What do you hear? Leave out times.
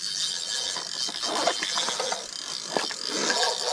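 Spinning reel on an ice-fishing rod being cranked, its gears whirring and clicking steadily, reeling in line.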